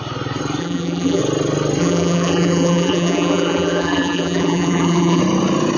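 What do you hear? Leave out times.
Mitsubishi Fuso truck's diesel engine pulling a heavy load of sugarcane at low speed.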